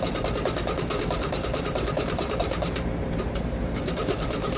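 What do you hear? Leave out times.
Wire whisk beating frothy zabaglione (egg yolks, sugar and Marsala) in a stainless steel bowl over a pot of boiling water.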